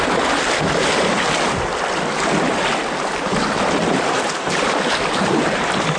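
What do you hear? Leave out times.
River water splashing and slapping against a kayak's hull in irregular bursts as it runs through riffles.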